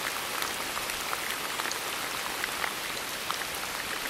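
Steady rain: an even hiss with many scattered drops ticking.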